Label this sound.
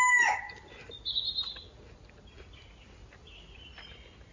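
chicken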